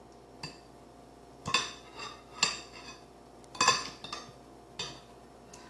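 Metal fork and spoon clinking and scraping against a plate during a meal: a series of about eight irregular, ringing clinks, the sharpest about two, two and a half and four seconds in.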